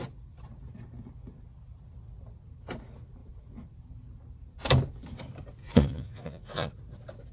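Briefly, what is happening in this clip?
Slip-on splash guard being fitted by hand onto a car's front wheel-arch lip: scattered clicks, knocks and scraping over a low steady rumble.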